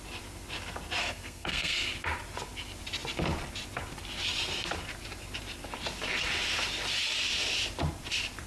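Hands handling a wooden picture frame moulding: about six light wooden knocks, with soft rubbing and scraping of hands on the wood in between.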